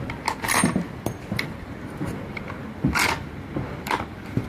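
Bolt of a scoped bolt-action rifle chambered in .300 Remington Ultra Mag being worked by hand: a handful of short, sharp metallic clicks and clacks, the loudest about three seconds in, followed by a crisp click about a second later.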